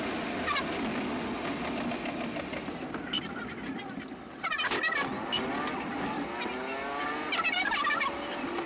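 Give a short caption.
Police patrol car's siren wailing in long rising and falling sweeps, heard from inside the cruiser over its engine and road noise during a high-speed pursuit.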